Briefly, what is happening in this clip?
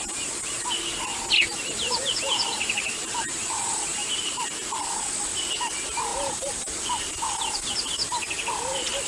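Wild birds calling and chirping at dusk.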